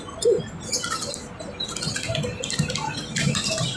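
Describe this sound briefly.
Paper napkin and small plastic packet crinkling and rustling as they are handled, a run of light, irregular crackles.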